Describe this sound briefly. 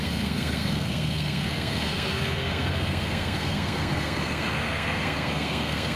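Engines running steadily under a broad rushing noise, with road-patching equipment at work.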